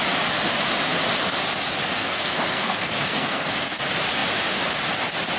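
Tiered waterfall cascades pouring into pools, a steady, even rush of falling water.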